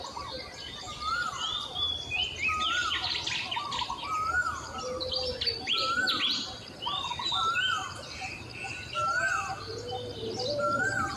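A chorus of songbirds chirping and calling. One bird repeats a short rising-and-falling whistled note about every second and a half, while others add quicker, higher chirps over it.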